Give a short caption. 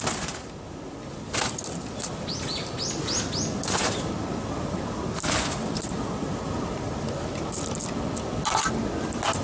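A run of short rustles and clicks.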